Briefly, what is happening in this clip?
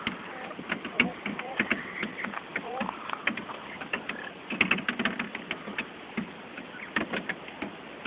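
Caged quail pecking and shuffling in straw and seed: a faint, irregular patter of small clicks and ticks.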